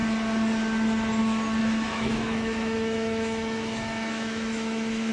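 Horizontal cardboard baler's hydraulic power unit running: an electric motor and pump giving a steady hum with one strong low tone and higher overtones.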